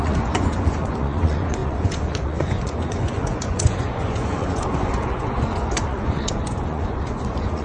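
Footsteps crunching through snow: faint, irregular clicks and crunches over a low, steady rumble of handling noise.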